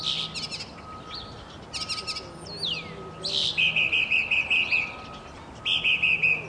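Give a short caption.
Northern mockingbird singing: a string of varied phrases, each repeated a few times, with buzzy notes, falling slurred whistles and short chips, ending in a quick run of four or five short falling notes.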